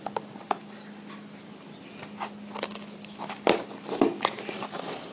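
Plastic blind-bag wrapper being worked at by hand as it resists opening: scattered faint crinkles and clicks, with two sharper snaps a little over halfway through.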